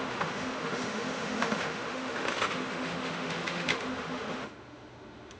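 Brother DCP-L2640DW monochrome laser printer printing a page: a steady mechanical whir with a low hum and scattered clicks, which stops about four and a half seconds in as the page is delivered to the output tray.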